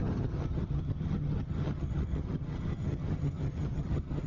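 BMW F800 GS parallel-twin engine running with the bike under way, mixed with wind rushing over the microphone.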